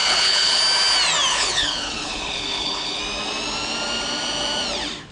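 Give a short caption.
Corded electric drill spinning a CNC router's ball screw to run the table along its linear rails.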